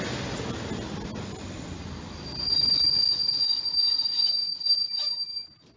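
Passenger train coaches rolling slowly past and braking to a stop. The rumble of the passing train fades, then a loud, steady high-pitched brake squeal sets in a little under halfway through and cuts off suddenly as the train halts near the end.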